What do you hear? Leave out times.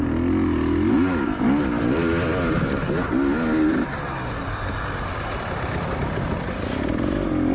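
Dirt bike engine heard from on board, revving up hard and dropping back again and again, its pitch climbing with each burst of throttle and falling as it backs off.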